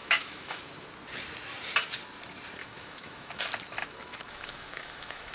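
Raw chicken pieces sizzling as they are laid on the hot wire mesh of a charcoal grill, with metal tongs clicking against the grate several times.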